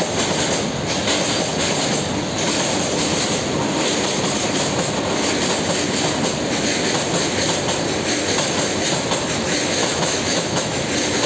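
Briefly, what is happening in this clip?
Freight train wagons rolling across a steel girder bridge: a loud, steady rumble.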